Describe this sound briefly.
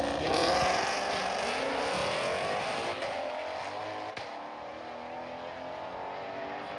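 Drag-racing cars launching hard off the starting line, their engines climbing in pitch through the gears as they accelerate away down the strip. Three launches.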